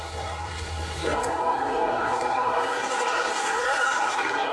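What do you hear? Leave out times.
Diesel locomotive air horn blowing: a short blast.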